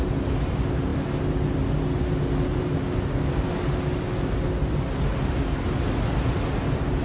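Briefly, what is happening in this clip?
Ferry under way.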